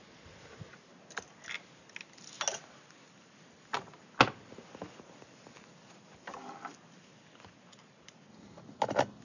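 Metal clinks and rattles from a chainsaw's guide bar and chain being taken off by hand, the loose chain jangling against the bar. The sounds come as scattered clicks, with one sharp knock about four and a half seconds in and another cluster of clinks near the end.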